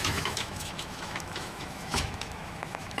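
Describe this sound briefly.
Plastic clicks, taps and rattles of a Sanyo mini-split indoor unit's mesh air filter and front grille being handled.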